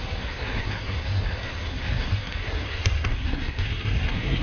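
Wind buffeting the microphone as a mountain bike rides fast down a gravel road: a loud, fluttering low rumble over the hiss and crunch of tyres on loose gravel, with a sharp click about three seconds in.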